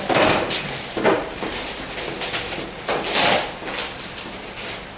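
A wooden folding chair knocks and creaks as someone sits down heavily on it, followed by a few softer knocks and shuffling.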